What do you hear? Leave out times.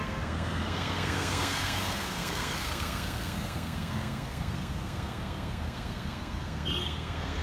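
Road traffic.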